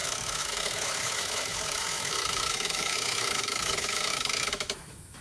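Lucas Mill portable swing-blade sawmill running: its engine-driven circular blade is fed through a log, cutting boards. The steady, loud whine cuts off sharply about five seconds in.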